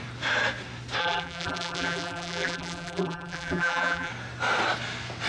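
A person breathing hard in a series of ragged gasps, about nine breaths at irregular intervals, over a faint steady low hum.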